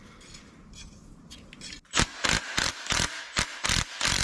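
Cordless ratchet run in about eight short bursts, roughly three a second, on a bolt at the front of an engine, starting about two seconds in.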